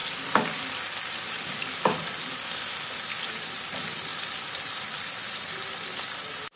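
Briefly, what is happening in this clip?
Sliced common puffball mushrooms sizzling as they fry in melted butter in a frying pan.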